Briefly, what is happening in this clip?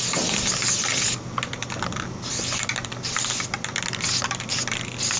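Aerosol spray-paint can hissing in a string of short and longer bursts as the nozzle is pressed and released while a tag is painted, with quick clicks between bursts.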